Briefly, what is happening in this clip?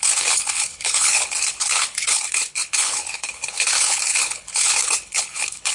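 Stainless-steel hand coffee grinder being handled: scattered clicks as its metal parts are fitted together.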